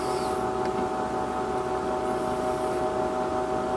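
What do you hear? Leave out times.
Steady electric hum of an egg incubator's fan motor, with a few faint, light clicks.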